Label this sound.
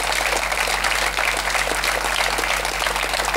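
applause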